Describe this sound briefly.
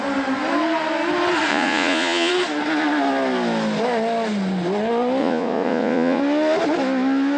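Racing car engine revving hard up a hill-climb course, its pitch repeatedly rising and dropping with gear changes and lifting for bends. It grows louder as the car approaches.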